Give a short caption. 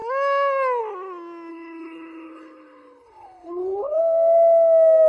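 Grey wolves howling.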